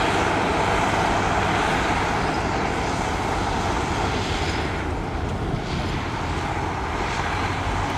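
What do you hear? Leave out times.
Heavy diesel construction machinery running steadily, a continuous engine drone with faint intermittent clanks.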